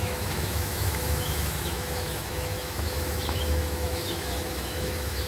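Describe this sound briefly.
Outdoor ambience: short bird chirps here and there over a steady low rumble and a constant faint hum.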